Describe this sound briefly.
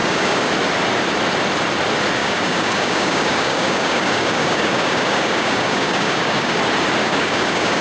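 Steady wash of surf and wind.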